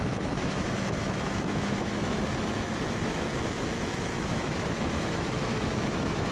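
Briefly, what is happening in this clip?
BMW S1000R's inline-four engine pulling at road speed.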